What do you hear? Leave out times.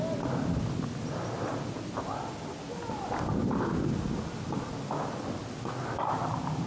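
Distant voices calling out across an open field, with a few sharp pops scattered through.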